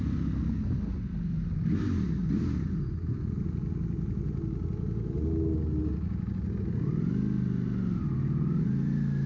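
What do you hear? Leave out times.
Ducati Panigale V4S superbike's V4 engine riding at low city speed, the revs rising and falling several times as the bike pulls away and shifts gear.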